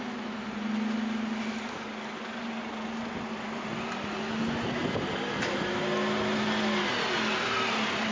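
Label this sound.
siren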